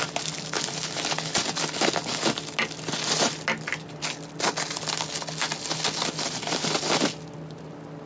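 Bubble wrap crinkling and rustling as hands pull it off plastic slime tubs, a dense run of irregular crackles. It stops about three-quarters through and starts again briefly near the end.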